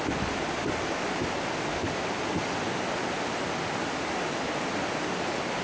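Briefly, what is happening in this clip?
Creek waterfall rushing as a steady hiss of falling water.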